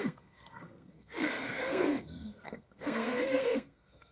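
A man blowing hard into a newborn premature calf's mouth and nostrils as rescue breathing: three long, breathy puffs about a second and a half apart.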